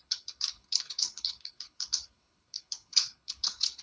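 Typing on a computer keyboard: a quick run of key clicks, with a short pause a little past halfway before the typing resumes.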